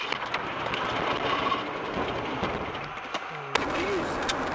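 Tyre and road noise inside a moving car on a wet highway, a steady hiss. About three-quarters of the way through, a sharp click, after which a different, steadier car-cabin drone carries on.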